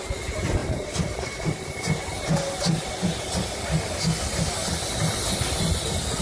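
Narrow-gauge steam tank locomotive 99 758 starting away with its train, its exhaust beating about three times a second from about one and a half seconds in, over a steady hiss of steam from the open cylinder drain cocks.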